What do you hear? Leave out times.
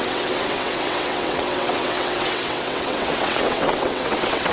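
Fishing boat's engine running steadily under way, with a hum of several even tones over the rush of water and wind buffeting the microphone.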